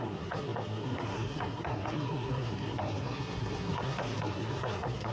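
Metal spatula clacking and scraping on a flat metal griddle as egg patties for anda burgers are pressed and turned: an irregular run of sharp clicks, about three a second, over frying sizzle and a steady low hum.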